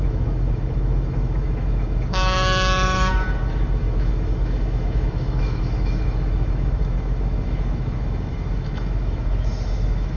Gushan, Kaohsiung - Port next to the park